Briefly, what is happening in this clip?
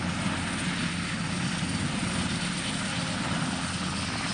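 Super Puma twin-turbine helicopter hovering close by: a steady high turbine whine over the low, beating rotor noise.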